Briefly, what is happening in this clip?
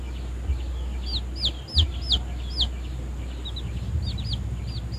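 Chicks peeping from under a brooding hen.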